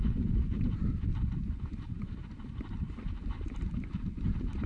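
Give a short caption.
Mountain bike riding over a rocky, stony trail: tyres knocking and crunching over loose stones and the bike rattling with each impact, over a steady low rumble.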